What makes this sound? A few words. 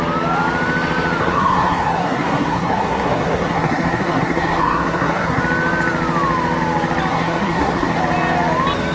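siren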